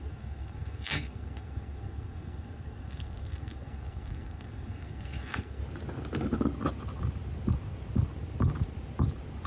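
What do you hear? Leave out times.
Handling sounds of slime: scattered soft clicks and sticky crackles as slime is poured into a glass dish and squeezed out of a rubber balloon.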